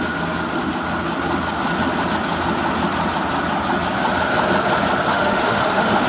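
Porsche 914's fuel-injected, air-cooled flat-four engine idling steadily while warming up. The idle is holding well at this stage.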